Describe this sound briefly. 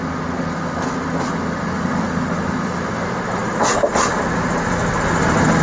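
CrossCountry Voyager diesel multiple unit approaching and running in close past the platform.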